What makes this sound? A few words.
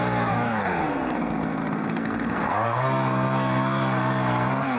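chainsaw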